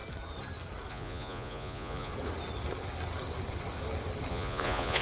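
Steady, high-pitched chorus of summer insects buzzing without a break, with a low rumble underneath.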